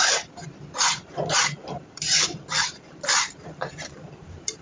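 Spatula scraping the kadhai while stirring thick mashed-potato halwa in ghee, in about six rasping strokes roughly half a second apart, fading to lighter scrapes near the end.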